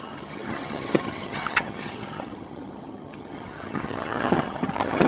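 Footsteps in snow, a couple of sharp clicks about a second in, then irregular steps getting louder from about three and a half seconds in.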